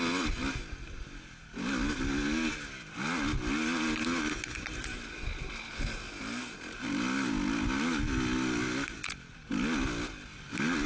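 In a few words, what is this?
quad engine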